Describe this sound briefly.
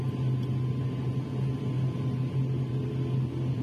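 Turboprop airliner's engine and propeller droning steadily, heard from inside the passenger cabin, with a constant high tone over the low drone.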